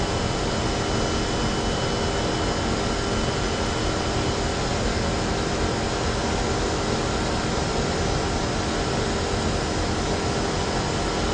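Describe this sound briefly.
Singapore MRT electric train running at steady speed, heard from inside the car: a constant low rumble with a steady hum of motor tones and no change.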